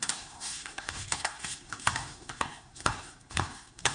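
A Dell laptop's bottom cover being pressed back onto the chassis by hand: a string of short, irregular clicks and snaps, about eight or nine, as the cover's clips seat along its edges.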